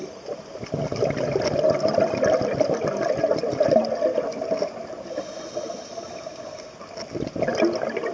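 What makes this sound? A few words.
water bubbling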